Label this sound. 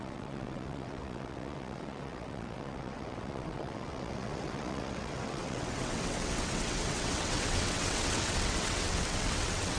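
noise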